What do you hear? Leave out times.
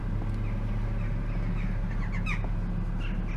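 A car drives past along the street.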